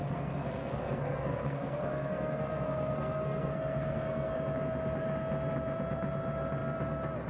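A stadium crowd of football supporters over a dense wash of noise, with one long, steady horn-like note held for about five seconds from around one and a half seconds in.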